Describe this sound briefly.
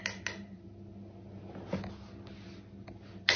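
A few light, sharp taps and clicks during cat play on a jute rug and wooden floor.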